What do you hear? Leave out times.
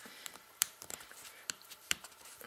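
Small 3D-printed plastic parts of a hand pump drill being handled and twisted together: faint, irregular clicks and scrapes as the plastic nut is screwed tight on the shaft.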